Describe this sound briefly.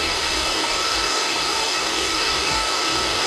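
Chillout micro cooling unit for race-car drivers running, its motor holding a steady whine at one pitch over an even fan whoosh while it pumps coolant through a cooling shirt to prime the loop of air bubbles.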